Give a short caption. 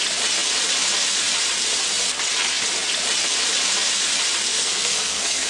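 Mixed peppers, onions and chillies sizzling in hot oil in a frying pan as they are stir-fried.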